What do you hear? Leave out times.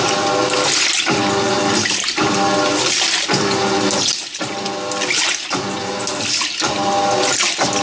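Haier top-load washing machine agitating a heavy, overloaded load of towels in water: the wash plate drives back and forth in quick, even strokes, the motor humming on each stroke over steady water sloshing.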